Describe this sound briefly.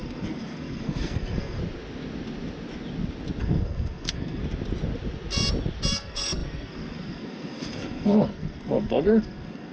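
Wind buffeting the microphone in an uneven low rumble.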